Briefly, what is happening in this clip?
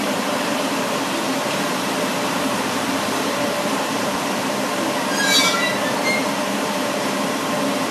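Laser engraving machine running: a steady, fan-like hum with several held tones.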